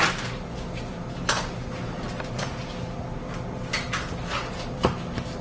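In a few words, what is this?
plastic packaging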